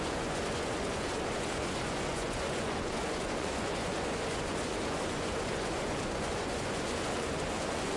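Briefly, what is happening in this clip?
Steady noise of a maxi-scooter riding at road speed: engine and rushing wind blend into one even roar with no changes in pace.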